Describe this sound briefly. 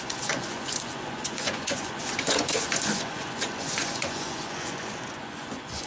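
Scattered clicks, knocks and metal clinks of a socket wrench and hands working a serpentine belt back onto the engine pulleys and tensioner.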